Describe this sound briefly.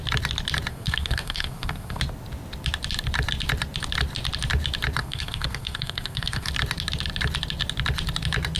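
Fast, continuous typing on a CannonKeys Practice 60 mechanical keyboard with Gateron Milky Yellow linear switches in an FR4 plate: a dense run of keystroke clacks, broken by a few brief pauses.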